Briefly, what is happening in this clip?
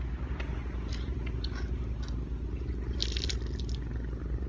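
Steady low rumble with scattered short clicks and crackles, as dogs eat food off the road.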